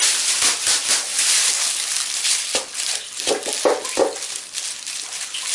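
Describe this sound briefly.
Crinkling rustle of plastic-gloved hands handling soaked sticky rice and jackfruit pieces at a wooden rice steamer.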